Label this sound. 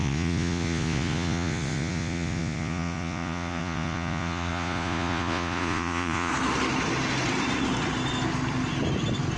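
road traffic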